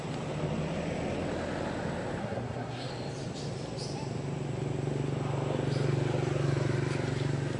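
A motor vehicle's engine running, a steady low drone that grows louder about halfway through and eases near the end, with a few light clicks over it.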